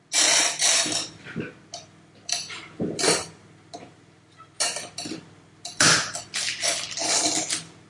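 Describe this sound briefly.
Irregular short clicks, clinks and knocks of small hard objects being handled on a desk, some in quick clusters.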